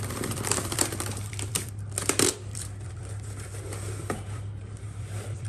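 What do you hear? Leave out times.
Cardboard box being handled and shifted against a wooden bird cage: irregular rustling, scraping and crinkling, with a few sharper knocks, over a steady low hum.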